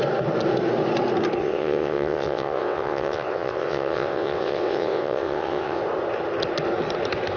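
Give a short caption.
G scale model train running along the track, a steady mechanical drone from the locomotive's motor and gears with frequent sharp clicks from the wheels over the rails.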